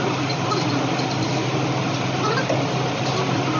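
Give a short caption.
A steady low electric hum from workshop machinery, with scattered short clicks and taps throughout.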